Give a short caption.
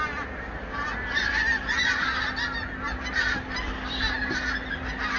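A large flock of migrating geese flying overhead, honking continuously in many overlapping calls.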